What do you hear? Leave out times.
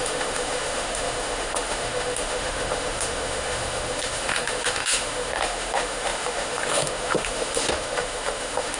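Close-miked eating: bites into a thin flatbread and chewing.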